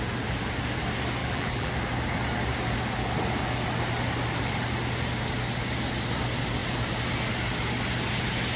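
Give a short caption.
Steady city street traffic on wet pavement, with a constant low hum underneath.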